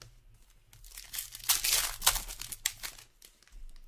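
Foil trading-card pack being torn open and its wrapper crinkled, loudest about one and a half seconds in and dying away by the second half, followed by a few light clicks.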